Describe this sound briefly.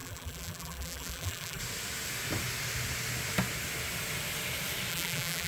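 Rotary floor machine scrubbing a soaked, foamy rug.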